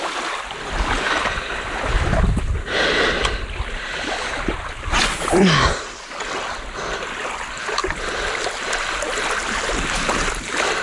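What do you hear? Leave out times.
Wind on the microphone and small waves lapping at a sandy shore.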